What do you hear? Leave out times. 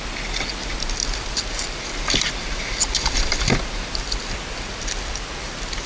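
Scattered light clicks, taps and scrapes of hands handling a lobster, a measuring gauge and a hoop net on a kayak.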